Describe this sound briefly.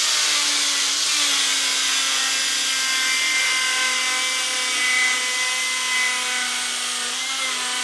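Handheld electric sander with a round pad running against wood, a steady motor whine whose pitch dips slightly as it is pressed into the work.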